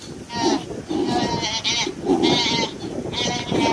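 Wildebeest calf bleating in distress: a series of high, wavering cries, each about half a second long. These are the calls of an injured calf caught by a leopard.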